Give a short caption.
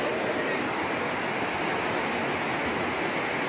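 Fast river rapids rushing over rocks, a steady loud roar of water.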